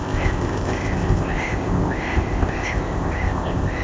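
Ruddy shelduck calling: a run of about eight short honks, roughly two a second, over a steady low background rumble.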